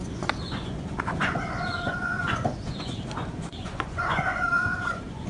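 A rooster crowing twice, each crow a long held call. A few light clicks and knocks of small wooden pieces being set down on a board come in between.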